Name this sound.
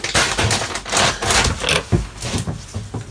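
handling noise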